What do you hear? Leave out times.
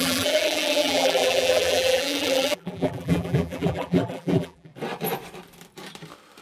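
Electric saw running steadily as it cuts through the boat's wooden joinery to open up access to the wiring.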